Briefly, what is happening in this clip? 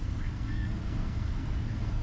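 Boeing 777-200ER engines heard from inside the cabin: a steady low rumble.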